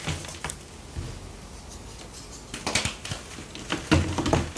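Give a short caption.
Chunks of blue-dyed reformed gym chalk being squeezed and crushed by hand, crumbling with dense crunchy crackles.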